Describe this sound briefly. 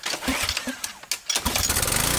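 Small gas engine of a pressure washer starting up: a few clicks and knocks.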